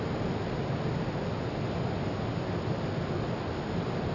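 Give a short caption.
Ocean surf breaking on a beach, heard as a steady, even rushing with no separate sounds standing out.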